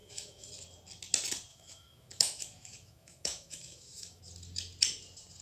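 Stack of folded white paper sheets being handled and pressed by hand: light paper rustling broken by four or five sharp crackles.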